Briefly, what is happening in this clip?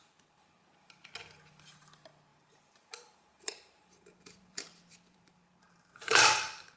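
Printing mechanism of a Monforts industrial counter being worked by hand: light metal clicks from the lever and card slot.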